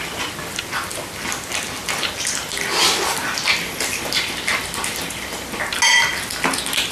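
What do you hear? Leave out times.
Mealtime table sounds: a fork clinking and scraping on a plate while a cat eats from a stainless steel bowl.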